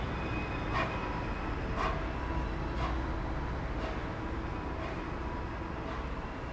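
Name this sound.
train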